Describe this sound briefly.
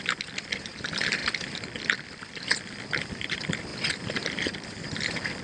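Salomon skis running downhill over packed, uneven snow.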